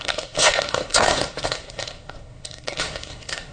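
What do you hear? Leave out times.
A 1992-93 SkyBox basketball card pack wrapper crinkling and tearing as it is pulled open by hand.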